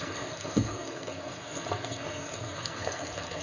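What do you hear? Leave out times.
Kitchen faucet running steadily into a stainless steel sink while a microfibre cloth is rinsed under the stream by hand.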